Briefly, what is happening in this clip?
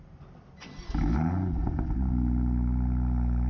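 BMW M2 LCI's S55 twin-turbo inline-six on its stock exhaust, heard at the tailpipes.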